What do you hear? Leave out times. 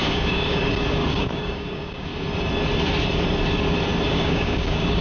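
Wright StreetLite DF single-deck bus's diesel engine and drivetrain running hard at speed, heard from the rear seats as a steady rumble with a high whine and road noise.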